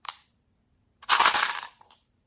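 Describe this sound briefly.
Plastic makeup cases and a lipstick tube being handled and opened.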